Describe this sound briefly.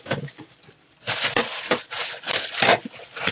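Clear plastic packaging bag rustling and crinkling in irregular bursts as it is pulled off and handled, with a few sharp clicks.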